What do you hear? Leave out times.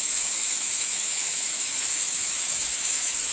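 Thin ephemeral waterfall falling down a rock face onto stones.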